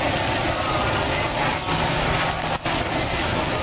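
Battered short mackerel and shrimp fritters deep-frying in two woks of hot oil, a steady sizzling hiss.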